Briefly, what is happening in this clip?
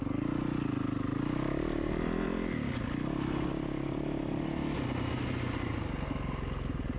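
An engine running continuously, its pitch rising and falling as the revs change.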